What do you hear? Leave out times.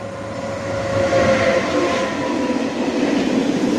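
Electric locomotive 111ED approaches and passes.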